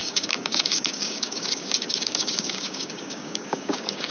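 Scissors cutting out a small paper logo: faint, irregular snips and paper crinkles, busiest in the first two seconds.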